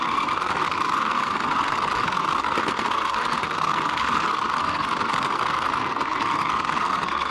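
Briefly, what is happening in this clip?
RC car running along pavement, its motor, drivetrain and tyres heard close-up from a camera mounted on the car itself: a loud, steady whir.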